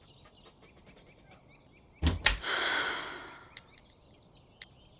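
A door shutting with two quick thuds about two seconds in, followed by a hissing sound that fades over about two seconds. Faint high chirps in the background.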